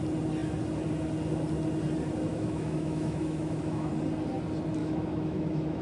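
Steady, even hum of running kitchen equipment, with a low drone held at one pitch.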